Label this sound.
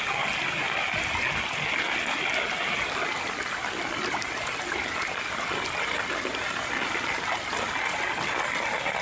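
floodwater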